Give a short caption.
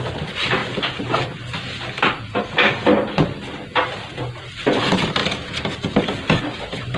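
Scattered clicks, knocks and light rattles of hands handling the sheet-metal and plastic rear cover panel of a twin-tub washing machine, over a low steady hum.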